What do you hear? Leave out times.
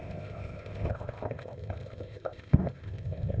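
Scuba regulator breathing underwater.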